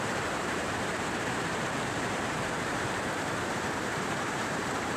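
River water flowing, a steady rushing noise.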